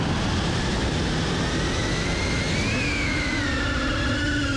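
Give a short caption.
FPV quadcopter's brushless motors and propellers whining, the pitch gliding up and down with the throttle, over a rush of wind and prop wash.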